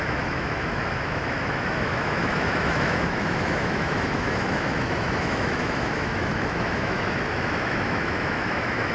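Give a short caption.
Steady rush of airflow over a Bixler 2 RC foam plane's onboard camera as it glides with the motor cut out by a flat battery.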